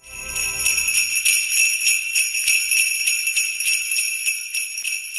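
Sleigh bells jingling, shaken in a quick, even rhythm and fading away toward the end.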